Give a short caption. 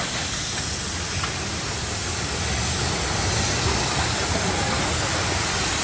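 ČSD class 433.0 steam tank locomotive hissing steam, the hiss growing steadily louder.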